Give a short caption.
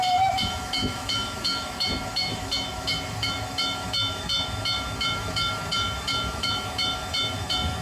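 Saxon IV K narrow-gauge steam locomotive running under steam.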